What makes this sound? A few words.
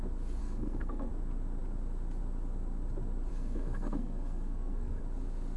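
windscreen wiper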